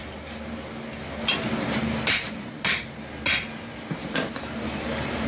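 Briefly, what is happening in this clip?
Hand hammer striking a steel shaft held upright in a motorcycle crankshaft flywheel clamped in a vise: about eight sharp metal-on-metal blows, irregularly spaced, the last one weaker.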